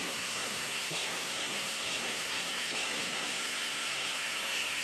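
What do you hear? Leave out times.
Jet engine running loudly and steadily, a continuous hissing roar with no breaks.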